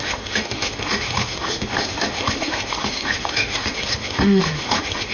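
Metal spoon rapidly stirring and beating a thick garlic paste in a cut-glass bowl, with quick irregular clicks and scrapes of the spoon against the glass. The garlic, salt and sunflower oil are being whipped into a creamy mujdei emulsion.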